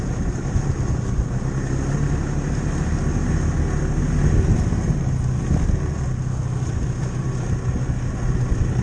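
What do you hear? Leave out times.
Snowmobile running along a trail at riding speed, a steady engine drone whose pitch shifts up and down a few times with the throttle.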